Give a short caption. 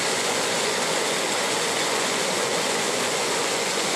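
Waterfall water rushing and churning, a steady, unbroken noise.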